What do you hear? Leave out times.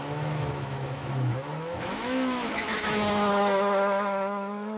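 Rally car engine idling steadily.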